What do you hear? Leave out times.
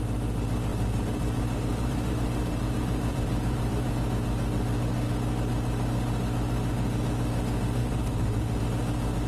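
A light aircraft's engine and propeller droning steadily, heard from inside the cockpit.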